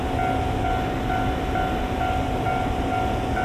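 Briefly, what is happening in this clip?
EF65 electric locomotive standing with its auxiliary machinery running: a steady hum and whine made of several held tones.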